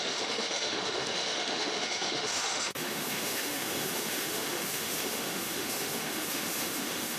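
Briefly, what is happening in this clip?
Steel chain links clanking and clinking at a chain-forming machine, with a steady machine hum under dense irregular knocks.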